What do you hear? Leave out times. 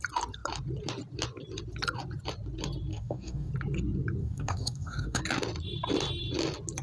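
Close-up eating sounds: chewing and crunching in the mouth, with many sharp wet clicks.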